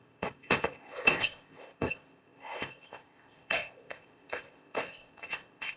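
A metal fork scraping and clinking against a skillet as it stirs thick Alfredo sauce with ground meat: a dozen or so short, irregular strokes.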